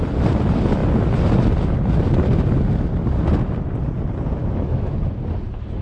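Wind buffeting the microphone of a hood-mounted camera, mixed with the rumble of a Jeep driving over a gravel dirt track. The noise grows quieter from about three and a half seconds in.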